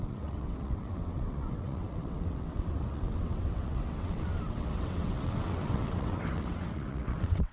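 Ocean surf breaking and whitewater rushing around the legs, a steady wash of noise with wind buffeting the microphone. Near the end there is a loud knock, and then the sound drops away suddenly.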